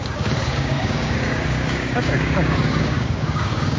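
Steady low hum of a small engine running, under the chatter of market voices.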